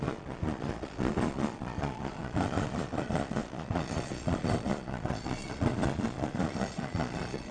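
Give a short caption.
Freight cars of a passing CSX train, open-top gondolas, rolling by close at hand: steel wheels clattering and rumbling on the rails, loud and continuous.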